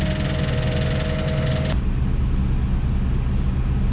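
Tadano all-terrain crane's engine running steadily, a low drone heard from inside the operator's cab. Over it a higher whine with a hiss runs until about two seconds in, then cuts off suddenly.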